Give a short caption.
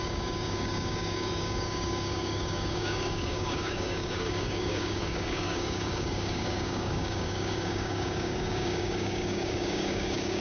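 CAT track tractor's diesel engine running steadily under load as it pulls a fertilizer applicator toolbar through the field, with a steady whine-like tone over the engine.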